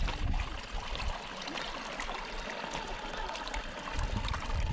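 Running water, a steady trickling hiss with small clicks, and a few low knocks at the start and near the end.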